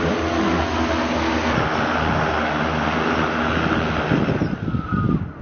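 TopXGun F10 four-rotor agricultural spray drone's propellers and motors humming steadily as it descends to land on automatic return-to-home. In the last second or so the hum breaks up and fades as the drone touches down.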